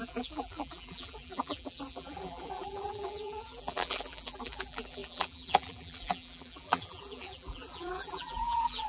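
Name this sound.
chicken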